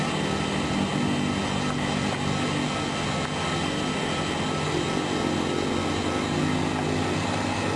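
Electric heat gun running steadily, its fan blowing hot air onto a strip of PVC pipe to soften it for bending: a constant rush of air over a low motor hum.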